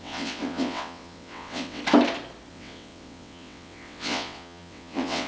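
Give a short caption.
Pileated woodpecker pecking at the patio window glass, attacking its own reflection: five short clusters of hard knocks on the glass.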